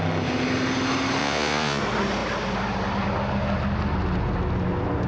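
Import drag car launching off the start line and pulling away at full throttle down the strip, its engine note changing about a second and again about two seconds in.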